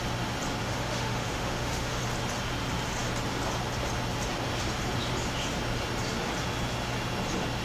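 Room tone in a lecture space: a steady low hum under an even hiss, with a few faint soft ticks.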